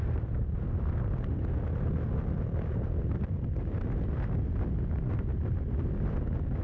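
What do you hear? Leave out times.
Heavy wind buffeting on the microphone of a small motorcycle at steady riding speed, with the 2018 Honda Grom's single-cylinder engine running through its Yoshimura RS-2 exhaust underneath. The sound is loud and steady.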